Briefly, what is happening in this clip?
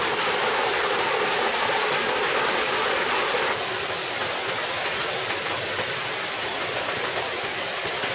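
Small forest stream running over a low rocky cascade: a steady rush and splash of water that shifts abruptly in strength a few times.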